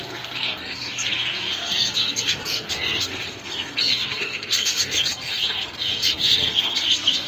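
A flock of budgerigars chattering, with many small high chirps overlapping continuously, busier from about four and a half seconds in.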